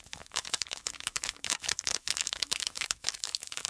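Samyang Ramen soup powder shaken from a foil seasoning packet, pattering in dense, irregular fine ticks onto crisp fried-ramen-coated corndogs, with light crinkling of the packet.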